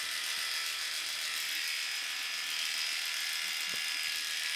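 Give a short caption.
Cordless dog-grooming clippers with a number 10 blade running steadily, shaving a poodle's curly coat on the side of the face.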